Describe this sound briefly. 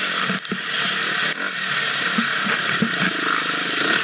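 Husqvarna FX 350 dirt bike's single-cylinder four-stroke engine running and revving up and down as it is ridden over rough off-road ground, with scattered clatter and knocks from the bike and terrain.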